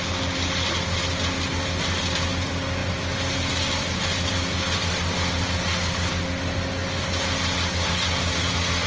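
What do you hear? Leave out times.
Brush chipper running steadily, with a harsh grinding as branches are fed in and chipped; the chipping comes and goes in long stretches over the engine's steady hum.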